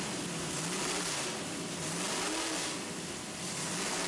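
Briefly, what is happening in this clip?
A 701 hp carbureted small-block Chevrolet 427 V8 running on an engine dyno. It is blipped a few times.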